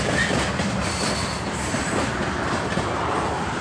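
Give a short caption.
Freight train tank cars rolling past close by, their wheels clacking in a steady little beat.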